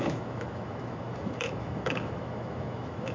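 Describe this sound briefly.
PVC pipe pieces and fittings being handled and set down on a wooden workbench: a few short sharp clicks and knocks.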